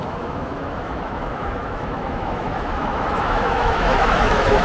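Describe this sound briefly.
A car passing close by on the road.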